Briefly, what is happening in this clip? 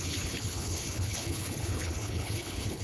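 Steady low hum with an airy rush from the newly started central air-conditioning system running.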